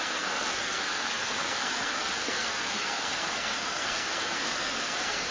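Steady rush of water running over the rocks of a small creek, an even hiss with no breaks.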